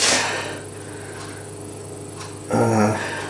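A man's short audible breath just after the start, then quiet room tone over a faint steady low hum. About two and a half seconds in comes a brief wordless vocal hum.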